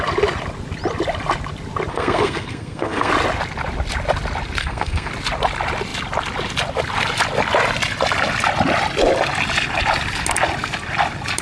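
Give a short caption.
Water sloshing and splashing as legs wade through knee-deep water.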